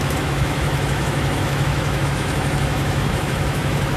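Steady low hum and hiss of idling big-rig diesel engines at a truck lot.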